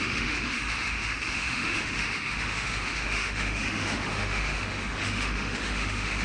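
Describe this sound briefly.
A large flock of western jackdaws calling overhead, a dense chorus of overlapping chacks that grows steadily louder as the flock spreads across the sky, with a low rumble underneath.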